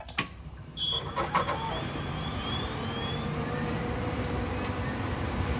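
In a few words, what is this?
rumble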